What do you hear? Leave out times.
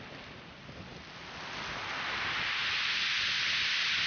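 A wave breaking and washing over the shingle of Chesil Beach.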